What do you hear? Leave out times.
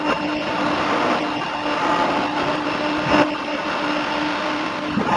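CNC forging hammer running with a steady mechanical hum and noise, with a few sharp knocks scattered through.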